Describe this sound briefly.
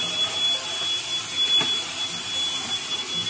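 Cordless stick vacuum cleaner running steadily over a tiled floor, its motor giving a steady high whine over the rush of air.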